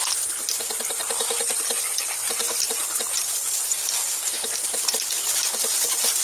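Footsteps pattering through grass, with several sharp clicks among them.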